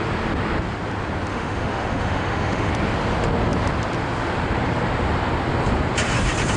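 Jet engines of a Boeing VC-25A (747-200B) on final approach, a loud, steady jet noise. About six seconds in, the sound switches abruptly to a brighter hiss.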